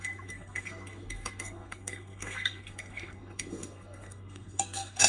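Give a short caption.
Metal spoon stirring in a ceramic coffee mug, clicking and clinking against the inside with a light ring.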